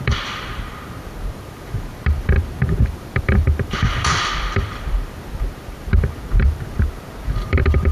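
Irregular footsteps and knocks of gear on a concrete floor, with a brief whooshing hiss about four seconds in and a cluster of thumps near the end.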